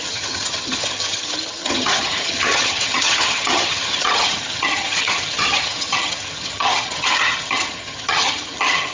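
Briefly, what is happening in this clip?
Chopped onion frying in hot oil in a small stainless-steel kadhai: a steady sizzle with repeated scrapes and clinks of a steel spoon as the onion is spooned in and stirred.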